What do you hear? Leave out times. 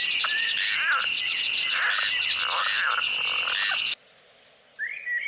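Animal calls in turn. First a frog chorus croaking over a steady high insect trill.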